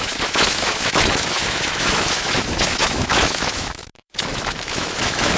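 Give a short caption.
Loud, heavily distorted logo audio, a dense harsh noise that covers all pitches with no clear tune or voice.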